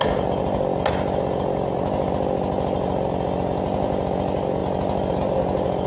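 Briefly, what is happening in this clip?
Two-stroke chainsaw idling steadily.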